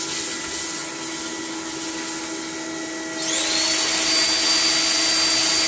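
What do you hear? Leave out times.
Bench wet-and-dry vacuum running steadily as its hose sucks built-up dust from a Dyson vacuum filter.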